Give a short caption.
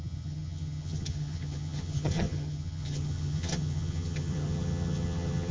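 A semi-trailer truck passing on a highway, a rush of tyre and wind noise that swells and fades.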